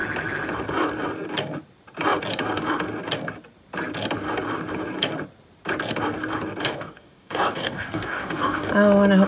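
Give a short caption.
Cricut Maker's carriage and roller motors running in stretches as the Foil Quill draws, stopping and starting with four short pauses between moves.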